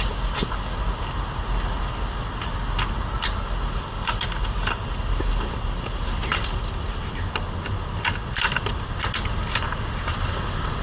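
Hand-held tapener (vine-tying tape tool) clicking and snapping as it is worked to wrap, staple and cut tape around a plant stem and its stake. Sharp clicks come at irregular intervals, the loudest in a quick cluster of snaps about eight and a half seconds in.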